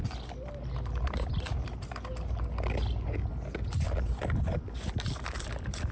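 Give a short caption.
A pit bull puppy eating kibble mixed with boiled ground beef from a stainless steel bowl: irregular crunching and chewing clicks.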